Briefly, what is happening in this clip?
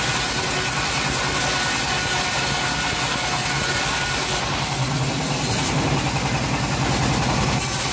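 Home-assembled band saw mill running steadily with an engine-like hum, its blade sawing lengthwise through a teak board with a high hiss.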